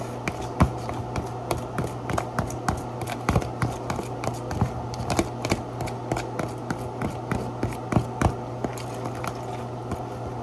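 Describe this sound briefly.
Kitchen work: irregular clicks, taps and scrapes of utensils and containers over a steady low hum.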